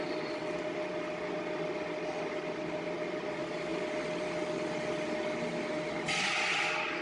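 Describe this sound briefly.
Roll fluting machine cutting flutes into a milling roll with a single-point tool.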